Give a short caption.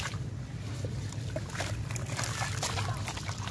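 A chunk of sand and cement crumbling and being squeezed by hand in a tub of water, with gritty crackles and grains and pieces pattering and sloshing into the watery slurry.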